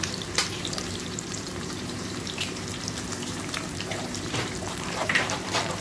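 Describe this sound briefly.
Eggs, onion, tomato and capsicum frying in oil in a frying pan, a steady sizzle with scattered crackles. A few short louder bursts and clicks come as more eggs are cracked into the hot pan.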